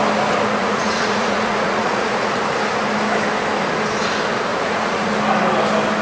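Steady mechanical background noise with a constant low hum, unchanging throughout.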